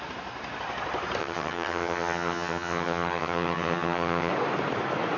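Miniature 'Maxi-Lucky-Seven' 2-4-2 steam locomotive passing close by, then its passenger carriages rolling past on the track. The sound swells about half a second in and stays loud.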